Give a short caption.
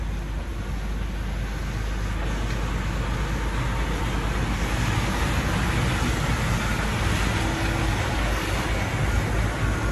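Diesel engine of a Caterpillar 345B excavator running steadily with a strong low hum.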